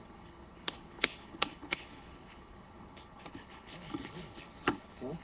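A yellow plastic bucket of crumbly bait being handled: four sharp taps about a third of a second apart, then one more a few seconds later.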